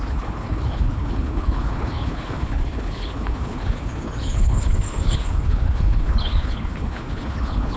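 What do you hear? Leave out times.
Footsteps on an asphalt road at a steady walking pace, over a low rumble.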